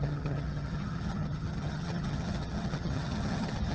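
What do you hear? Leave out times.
Mercedes G-Wagon with an OM606 turbodiesel inline-six cruising steadily at highway speed, heard from a camera mounted outside on the bonnet: a loud, even blend of engine drone, tyre noise and wind rushing over the microphone.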